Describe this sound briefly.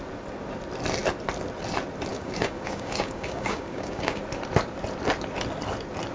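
Close-miked chewing of crispy fried chicken glazed in sauce: a run of irregular crunches and crackles with wet mouth sounds.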